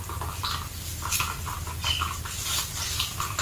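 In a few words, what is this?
paint stirring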